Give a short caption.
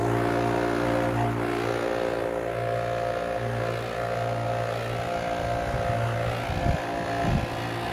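Small gas engine of lawn equipment running steadily at speed.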